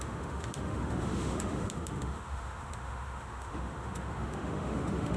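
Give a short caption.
A small twig-and-birch-bark fire being blown on to bring up the flame: two long breaths.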